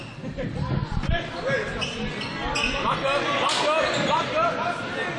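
A basketball being dribbled on a hardwood gym floor, with indistinct voices echoing in the large hall and a sharp knock about three and a half seconds in.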